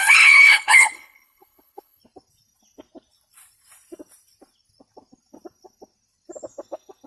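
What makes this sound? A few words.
junglefowl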